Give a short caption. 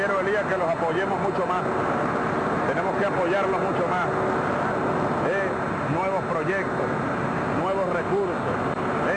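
People talking over the steady hum of a running vehicle engine.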